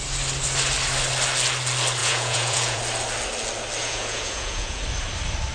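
Wings Air ATR 72-600's twin Pratt & Whitney PW127M turboprops at takeoff power as the aircraft lifts off and climbs out: a steady low propeller drone under a loud high-pitched rush. The low drone drops away about three seconds in.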